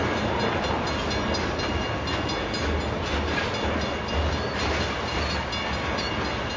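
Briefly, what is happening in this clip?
Loaded freight train of covered hopper cars rolling slowly past: steel wheels on the rails make a continuous, steady rolling rumble, with a few faint steady high-pitched tones over it.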